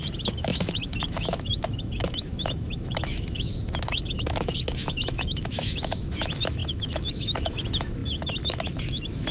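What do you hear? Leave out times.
A group of young chicks peeping: many short, high chirps overlapping without a break, with scattered sharp clicks.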